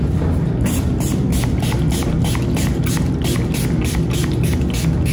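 Spray bottle of rubbing alcohol pumped in a rapid run of short spritzes, several a second, starting about half a second in and stopping shortly before the end.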